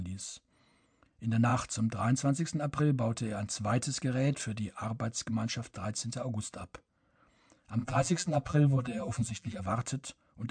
zwischen broethen & leisterfoerde - gedenkstein im wald
Produktion: Deutschlandradio Kultur/Norddeutscher Rundfunk 2009